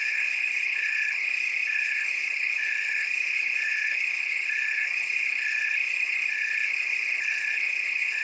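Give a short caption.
Crickets and frogs calling: a steady, unbroken high trill.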